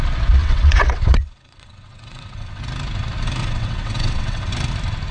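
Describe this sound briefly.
Off-road vehicle engine running, its pitch rising and falling with the throttle.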